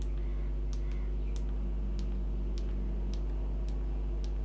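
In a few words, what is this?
clicking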